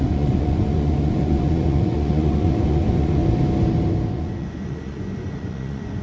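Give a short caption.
Airliner engines heard from inside the cabin.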